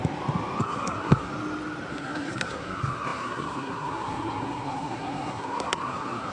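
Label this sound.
siren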